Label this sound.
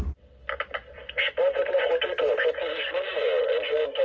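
radio voice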